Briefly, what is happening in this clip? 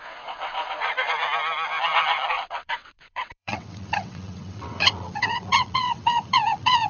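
Domestic geese honking together in a dense, overlapping chorus.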